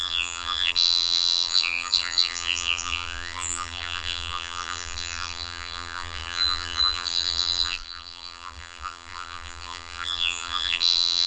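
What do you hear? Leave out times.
Recorded birdsong: several birds chirping and trilling in quick high calls.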